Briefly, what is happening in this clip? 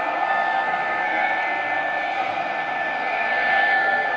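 McDonnell Douglas MD-82's two rear-mounted Pratt & Whitney JT8D turbofans running steadily as the jet lines up on the runway: a rushing hum under a high, steady whine that barely changes in pitch.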